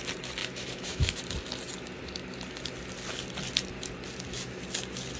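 Scissors snipping along the top of a plastic bubble mailer, with crinkling and rustling as the mailer is handled and pulled open. A short low thump about a second in.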